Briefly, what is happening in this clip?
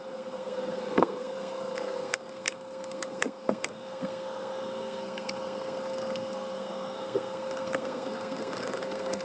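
Scattered clicks and light knocks of screws and plastic parts as screws are driven with a screwdriver into the plastic cleaner head of a Dyson DC40 vacuum.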